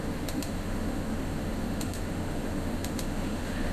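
Computer mouse button double-clicking three times, each a quick pair of sharp clicks, over a low steady hum.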